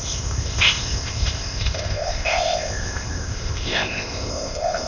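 Steady high trilling of insects, with a bird giving short low calls in two groups, about two seconds in and again near the end.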